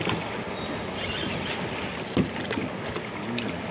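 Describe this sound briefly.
Wind on the microphone and water washing against the side of a small boat, with scattered sharp knocks and splashes as a hooked fish thrashes at the surface beside the hull.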